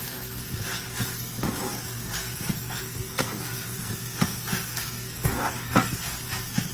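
Egg whites and spinach frying in a small pan, stirred and scraped with a spatula in irregular strokes over a light sizzle.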